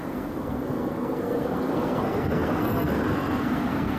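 A car's engine and road noise heard from inside the moving car, slowly growing louder.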